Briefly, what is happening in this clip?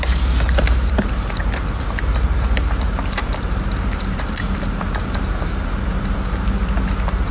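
Electric pet water fountain's pump humming steadily, with small irregular clicks and splashes of two cats lapping water from it.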